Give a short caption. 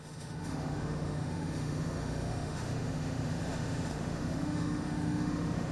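Steady low machinery and ventilation hum aboard a drilling ship, with steady low tones.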